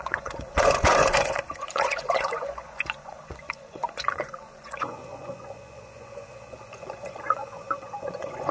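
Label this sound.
water splash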